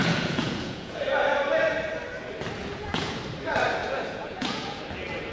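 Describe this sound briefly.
Futsal ball being kicked and bouncing on a hardwood gym floor: repeated sharp knocks throughout.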